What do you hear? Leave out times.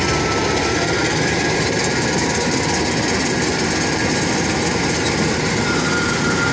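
Kubota DC-105X rice combine harvester running steadily as it drives and cuts through the crop: its diesel engine and threshing machinery make a dense mechanical din.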